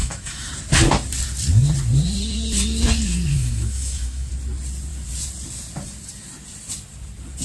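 Two sharp knocks, then a domestic cat's single long meow, about two seconds long, rising and then falling in pitch.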